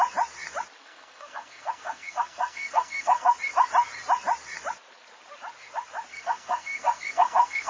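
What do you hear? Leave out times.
Zebra barking call.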